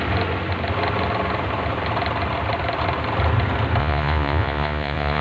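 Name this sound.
car engine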